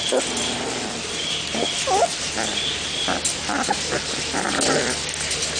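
A litter of young puppies giving short, scattered whimpers and small growls, with a wavering whine about one and a half seconds in.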